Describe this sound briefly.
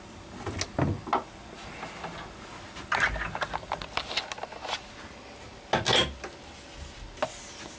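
Wooden cabinet and closet doors being opened and shut: a series of sharp knocks and clicks, spaced irregularly.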